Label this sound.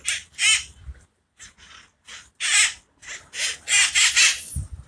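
parakeet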